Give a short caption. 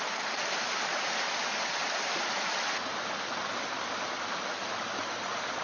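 Steady rushing of a stream, water spilling over a small stone weir into a pond. Its tone shifts abruptly a few times.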